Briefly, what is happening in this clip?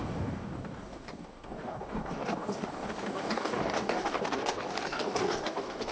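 Horse-drawn wooden wagon rolling.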